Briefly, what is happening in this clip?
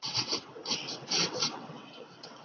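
A metal safety pin and its wire clip being handled and pushed through an aluminium bike-trailer arm bracket. It makes a run of irregular rattles and scrapes.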